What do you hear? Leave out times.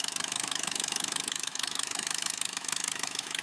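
Bücker Jungmann biplane's piston engine and propeller running close by on the ground, with changes in pitch as the power shifts.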